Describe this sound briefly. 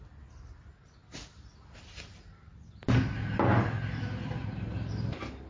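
A few faint, isolated clicks and knocks.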